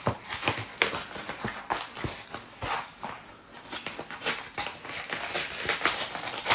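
Mailing envelope being opened by hand: rustling and crinkling of the packaging, with irregular sharp clicks and crackles as it is pulled and torn open carefully so it can be reused.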